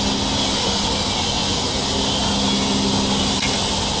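Steady low mechanical hum with a faint hiss, and a single light click about three and a half seconds in.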